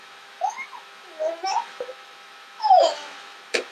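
Three or four short, faint whines from an animal, each gliding in pitch, with a sharp click near the end.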